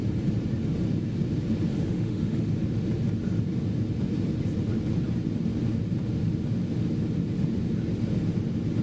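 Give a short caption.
Steady, loud low rumble inside the cabin of a Boeing 777-200 airliner climbing after takeoff: jet engine and airflow noise, even throughout with no change in pitch.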